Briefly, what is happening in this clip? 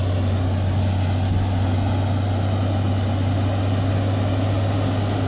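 New Holland tractor's diesel engine running steadily as it pulls two trailers across stubble, a deep even drone.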